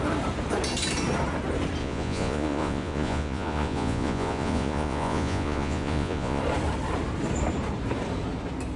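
N scale model trains of double-stack well cars rolling past on the layout track: a steady clickety-clack rattle of small wheels on rail, fading away near the end.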